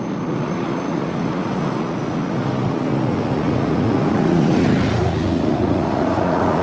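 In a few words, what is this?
traffic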